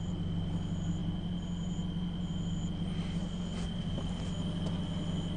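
Insects chirping at night: a steady high trill with a short, higher chirp repeated about once a second, over a low steady hum, with a few light clicks in the second half.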